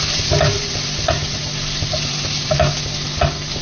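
Silicone spatula stirring onion-tomato masala in a nonstick pot, knocking against the pot about six times at uneven intervals, over a steady soft sizzle of the masala frying in oil.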